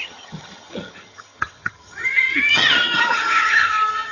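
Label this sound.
cat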